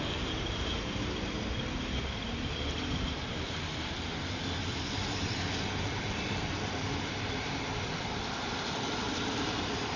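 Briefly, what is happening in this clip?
Coaches of a departing passenger train rolling past on the track.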